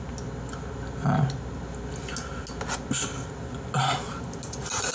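A few brief throat sounds from a person, spread out with quiet gaps between them, mixed with light clicks from a plastic takeout tray being handled.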